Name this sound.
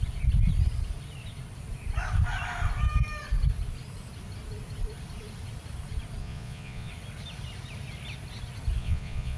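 rooster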